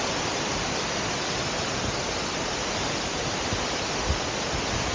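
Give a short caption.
Steady rush of a river's water cascading over rocks.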